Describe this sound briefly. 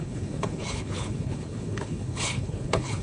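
Typing on a low-profile computer keyboard: scattered, irregular soft key clicks over a steady low room hum.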